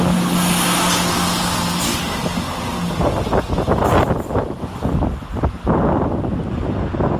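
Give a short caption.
Two coupled Class 170 Turbostar diesel multiple units departing, their underfloor diesel engines working hard, with the engine note stepping up in pitch as the train accelerates. Wheel and rail noise swells as the coaches pass close by.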